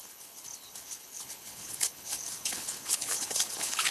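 Cheetahs lapping water from a shallow pool, a quickening run of wet clicking laps starting about halfway through, over a faint steady high background hum.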